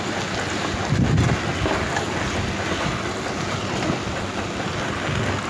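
Kidney beans and vegetable gravy sizzling steadily in a frying pan while a wooden spatula stirs them, with a few soft knocks and scrapes of the spatula between one and two seconds in.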